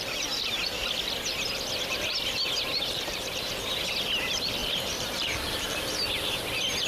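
A chorus of small birds singing and calling at once: many short, high chirps and trills overlapping, over a soft steady outdoor hiss.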